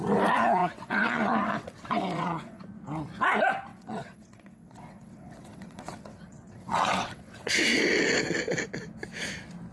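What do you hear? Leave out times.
Several puppies play-fighting, growling and letting out short yips and barks in irregular bursts, with a few sharper yelps.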